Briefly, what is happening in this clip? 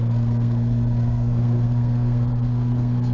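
Peugeot 205 GTi race car's four-cylinder engine heard from inside the cabin, running hard at a steady high pitch.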